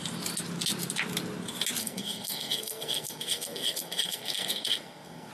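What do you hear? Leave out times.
Quick, uneven run of small metal clicks and scrapes as a part is worked loose from the gear housing of a 1960s Black & Decker D520 drill.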